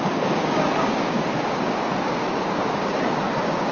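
Steady rushing of the flood-swollen Passaic River flowing fast.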